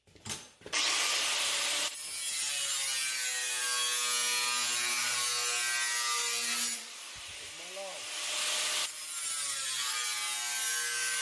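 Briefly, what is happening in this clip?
Angle grinder with a cutting wheel cutting a curved line in new sheet-steel patch panel, the wheel skimming across the top of the metal along the scribed line rather than plunging straight down.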